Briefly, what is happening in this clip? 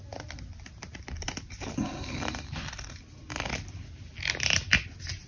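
Hand wire strippers working on a thin insulated wire.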